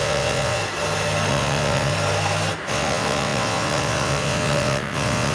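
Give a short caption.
Scroll saw running, its reciprocating blade cutting through a wooden panel. It makes a steady low hum that dips briefly a few times.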